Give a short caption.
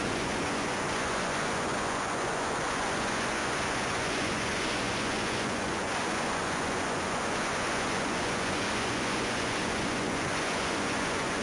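Steady rushing hiss of air streaming past the microphone on board a Super Cub in flight.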